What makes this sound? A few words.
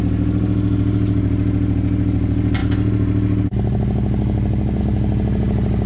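motorcycle engine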